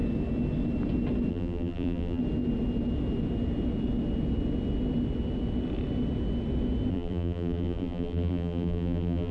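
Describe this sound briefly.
Airbus A380 cockpit noise while taxiing onto the runway at low engine thrust.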